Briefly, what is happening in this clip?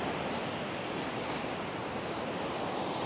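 Ocean surf breaking and washing up a sand beach: a steady, even rush of waves.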